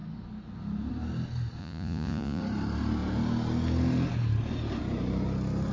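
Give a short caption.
The 200 cc air-cooled petrol engine of a Chinese motor tricycle running.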